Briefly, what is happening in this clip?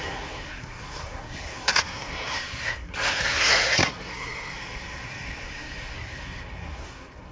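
Traxxas Sledge RC monster truck being driven hard on concrete: its brushless electric motor whines up and down with the throttle over the noise of its tyres.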